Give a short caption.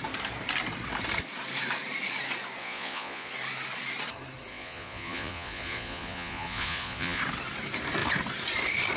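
Two Porsche 917 slot cars racing lap after lap, their small electric motors whining as they come past the microphone again and again, the sound swelling and fading with each pass.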